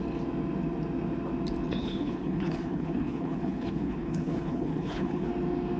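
Steady hum of a running household appliance motor, holding a fixed tone, with a few light clicks of a fork and knife on a plate.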